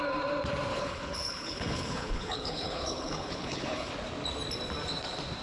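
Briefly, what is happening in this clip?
Futsal game on an indoor court: players shouting and calling to each other, with the ball thudding off feet and bouncing on the hard floor, echoing around a large sports hall.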